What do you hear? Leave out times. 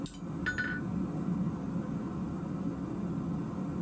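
Hand hammer striking a steel bar held in tongs on an anvil.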